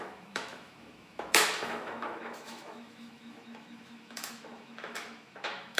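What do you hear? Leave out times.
A clear acetate sheet being pressed onto the pins of a 3D-printed face-shield visor: a run of about ten sharp plastic snaps and crinkles.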